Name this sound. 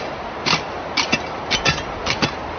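hoe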